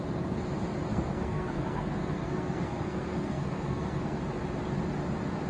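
Steady ambience of a busy railway station: the chatter of a crowd on the platforms over a low, even rumble, with a faint steady tone running through it.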